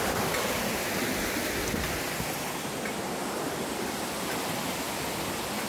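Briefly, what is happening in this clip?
Mountain stream water running over rocks.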